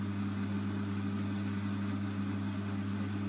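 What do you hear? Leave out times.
Bosch WAY32742 front-loading washing machine spinning its drum at a steady speed, the laundry pressed against the drum wall.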